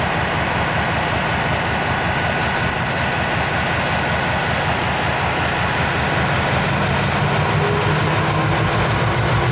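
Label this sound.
diesel locomotive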